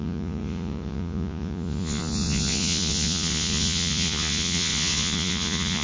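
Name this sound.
pouring drink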